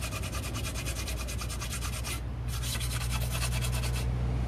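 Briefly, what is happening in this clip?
Nail file rubbed quickly back and forth along the edge of a wooden board, sanding down small rough spots.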